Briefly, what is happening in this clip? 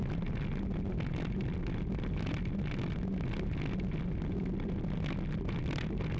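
Loud, steady rumble of a handlebar-mounted camera on a moving mountain bike, picking up vibration through an uncushioned mount along with wind, with a constant low hum. Several sharp knocks break through as the bike jolts over bumps in the trail.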